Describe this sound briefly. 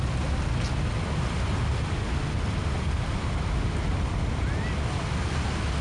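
Wind buffeting a compact camera's built-in microphone: a steady, fluttering low rumble over a soft seaside hiss.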